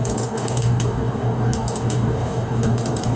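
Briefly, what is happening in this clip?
Glorious Model O gaming mouse clicking.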